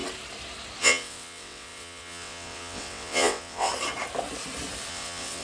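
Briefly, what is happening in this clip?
Metal spoon stirring chunks of eggplant, plantain and potato in a metal pot, with irregular scrapes and knocks against the pot, over a faint sizzle of the vegetables sautéing in oil.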